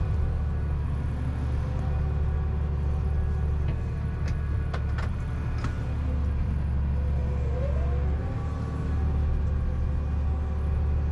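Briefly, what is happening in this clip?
Massey Ferguson tractor engine running steadily while pulling a wheeled harrow, heard from inside the cab; the engine note shifts slightly a couple of times.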